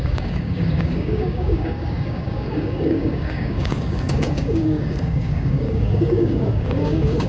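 Domestic pigeons cooing over and over, low rolling coos. A few sharp clicks come near the end.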